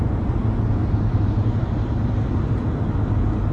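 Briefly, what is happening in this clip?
A car driving, with a steady low drone of engine and tyre noise.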